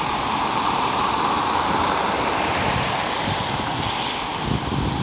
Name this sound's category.
Soundscapes > Urban